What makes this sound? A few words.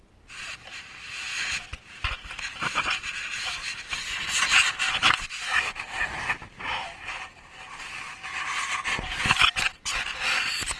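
rustling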